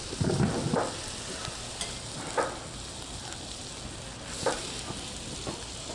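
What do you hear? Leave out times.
Butter, burger buns and egg patties sizzling on a flat steel griddle, with repeated sharp clicks and scrapes of metal spatulas against the griddle.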